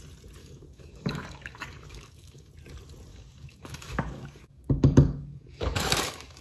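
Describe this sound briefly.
Wooden spatula stirring cabbage through a pan of milky soup, soft wet sloshing strokes now and then.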